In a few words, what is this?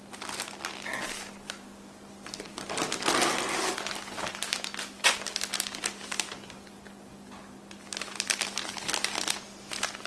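plastic bag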